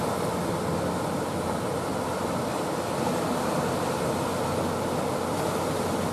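Steady rushing noise of choppy sea water and waves, with wind buffeting the microphone.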